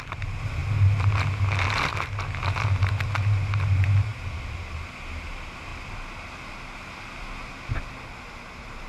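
Engine of a watercraft towing a tube at speed, running under a rush of churning wake water and wind gusting on the microphone. It is loudest for the first four seconds and then eases to a lower, steadier rumble, with one short knock near the end.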